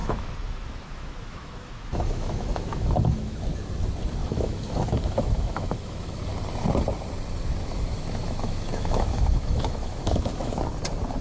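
Mitsubishi Outlander SUV crawling over a rocky dirt track, its tyres crunching and snapping on loose stones and gravel over a low rumble. The crackle of stones grows louder from about two seconds in, as the car rolls close by.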